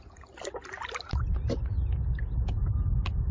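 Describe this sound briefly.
A canoe being paddled on a lake: faint paddle strokes and water swishing.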